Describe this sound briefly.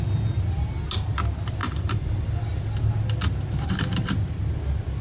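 Scattered small clicks and taps of a screwdriver, screws and metal parts against the opened chassis of an HP EliteBook 840 G3 laptop while the heatsink and fan are worked on, over a low steady hum.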